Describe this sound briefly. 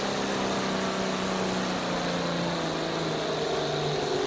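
Pulling tractor's diesel engine running hard under full load as it drags a weight-transfer sled, a loud, steady drone with the pitch holding nearly level.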